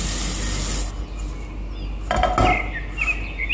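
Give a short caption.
Margarine-spread bread toasting in a nonstick pan.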